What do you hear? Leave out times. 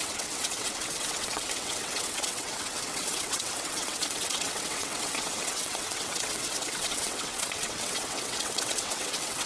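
Steady rainfall: an even, continuous hiss of rain with sharp single drop hits every so often.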